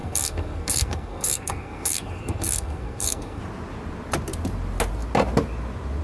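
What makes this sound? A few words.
ratchet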